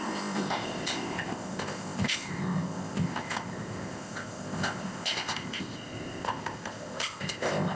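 A metal spoon and saucepan clinking against porcelain plates as sauce is spooned onto them: a string of sharp, irregular clinks, several a second at times.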